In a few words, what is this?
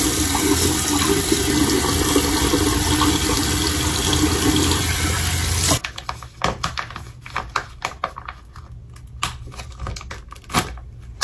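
water tap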